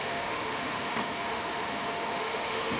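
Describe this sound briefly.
Shark NV600 Lift-Away upright vacuum cleaner running steadily, its motor noise carrying a fixed whine.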